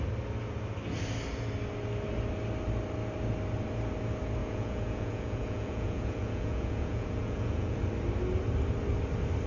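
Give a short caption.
Keihan 600-series electric train car running: a steady low rumble of wheels on rail with a few sharp knocks.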